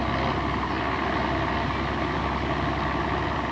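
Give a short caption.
Antique farm tractor engine running steadily, an even drone with no revving.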